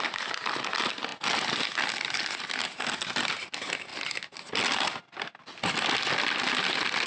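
Takeaway burger wrapping crinkling and rustling as hands pick at its sticker seal and unfold the paper, with a brief lull a little past the middle.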